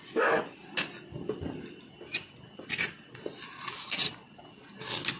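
Eating sounds: small clicks and light scrapes of a metal spoon as a spoonful of maja blanca is taken and eaten, with one louder mouth sound about half a second in.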